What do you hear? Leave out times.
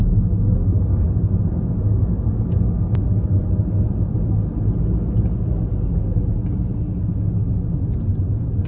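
Steady low rumble of a car driving slowly, heard from inside the cabin: engine and road noise.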